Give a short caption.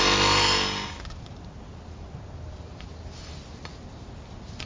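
A bench motor runs an abrasive wheel while a rusty knife blade is pressed against it, giving a steady hum with a grinding hiss as the rust is taken off.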